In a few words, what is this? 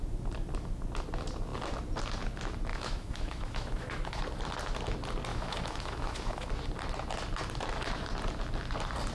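plastic bag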